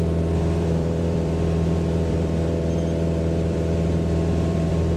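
Single-engine light aircraft's piston engine and propeller running steadily at take-off and climb power, heard from inside the cockpit as an even, loud drone with no change in pitch.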